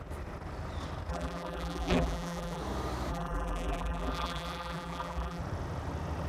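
A car door, the driver's door of a BMW M4 coupé, slams shut once about one and a half seconds in, over a low steady vehicle hum.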